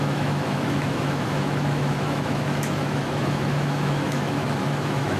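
Steady hum and whir of a running computer's cooling, with a constant low tone under an even hiss. A few faint clicks come through about half a second in and again around the middle.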